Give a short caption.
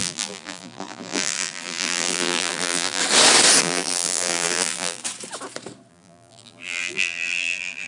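Hands handling a pair of PUMA evoSpeed indoor shoes.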